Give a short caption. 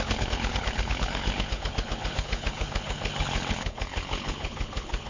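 Small engine of a homemade mini tractor running with a fast, even firing rhythm.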